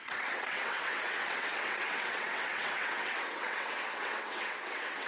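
Audience applause, many hands clapping, breaking out all at once and going on steadily, easing off a little near the end.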